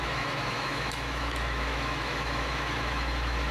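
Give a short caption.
Steady low hum with an even hiss underneath: background room noise, with the hum dipping briefly a few times.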